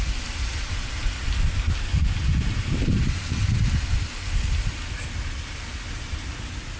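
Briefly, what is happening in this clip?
Wind buffeting a phone's microphone in irregular low gusts over a steady outdoor hiss.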